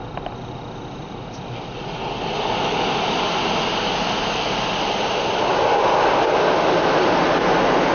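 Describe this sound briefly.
High-pressure water jets of a Belanger Freestyler touchless car wash spraying over the car, heard from inside the cabin.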